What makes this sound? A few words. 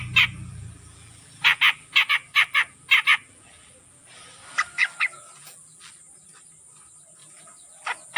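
bulbul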